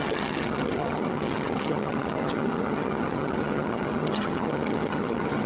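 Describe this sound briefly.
Thin clear plastic being handled, crinkling and clicking now and then.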